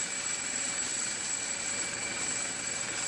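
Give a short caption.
Sikorsky S-76 twin-turbine helicopter running: first hovering, with rotor noise over a high steady turbine whine.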